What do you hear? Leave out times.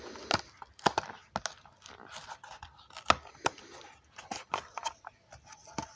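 A small cardboard box being worked open by hand, with a blade cutting at the taped end flap: scattered faint clicks, scratches and short tearing sounds of card and tape.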